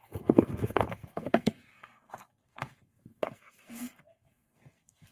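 Cardboard puzzle boxes and jigsaw pieces being handled: a dense run of rustles and knocks in the first couple of seconds, then scattered light taps.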